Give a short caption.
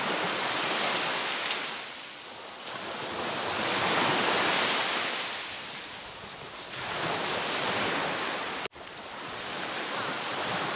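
Small waves breaking and washing up a sandy beach.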